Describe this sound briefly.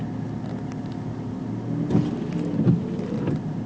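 Car engine and tyre noise heard from inside the cabin as the car drives slowly on snow, a steady hum.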